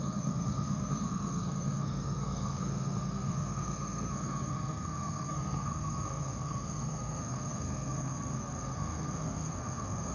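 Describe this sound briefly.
A steady insect chorus, a high buzz with rhythmic chirping, over the low steady drone of a CSX ES44AH diesel locomotive's GE GEVO V12 engine as it approaches.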